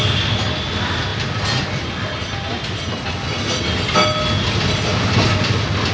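Electric tram rolling slowly along curved rails, heard from inside the coach: a steady low rumble with wheel clatter, and a sharp knock about four seconds in.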